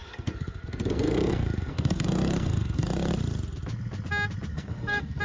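A vehicle engine running and revved up and down several times, then three short horn beeps near the end.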